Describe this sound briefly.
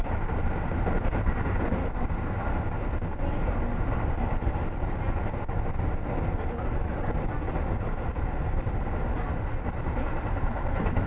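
Running noise heard inside a Keio 7000 series electric train car at speed: a steady, heavy rumble of wheels on rail with a few faint knocks.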